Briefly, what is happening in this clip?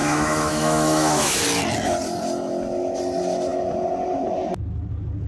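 Car engines running hard at full throttle as cars race on a highway.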